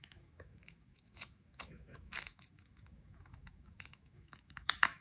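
Scattered small clicks and scrapes of a nut being pushed by hand into the captive nut slot of a 3D-printed plastic part. The sharpest clicks come about two and a half seconds in and again near five seconds.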